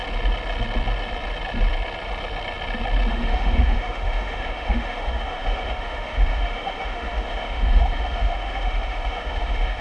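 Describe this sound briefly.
A small motor running steadily, a constant whine made of several even tones, with irregular low rumbles and bumps underneath.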